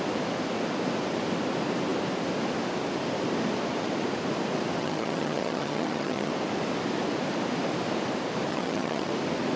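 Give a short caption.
A tall waterfall and a rocky mountain stream cascading over boulders, rushing steadily in an even, unbroken hiss of falling water.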